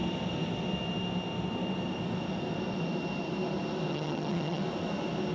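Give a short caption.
Steady turbine whine and rush from a parked Airbus A320 with its auxiliary power unit running, a constant high tone over the noise.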